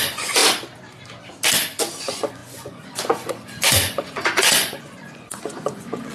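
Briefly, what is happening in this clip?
Pneumatic nail gun firing about six sharp shots at uneven intervals, fastening rattan cane webbing to a wooden table top.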